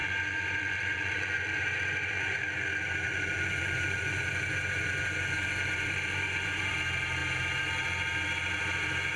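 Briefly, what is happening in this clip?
Homemade band sawmill, driven by a 24 hp Kohler lawn-mower engine, running steadily under load as its new blade cuts through a dry locust board. A steady high whine sits over the engine note.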